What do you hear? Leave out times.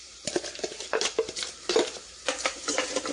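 A utensil knocking and scraping in the Instant Pot's inner pot as chopped onion is added and stirred: a run of irregular sharp clicks and knocks.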